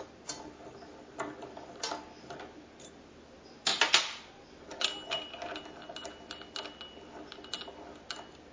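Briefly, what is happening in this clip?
Metal clicks and clatter of an Allen key turning the blade arbor bolt of an Evolution S355CPSL chop saw and the bolt and outer flange being taken off.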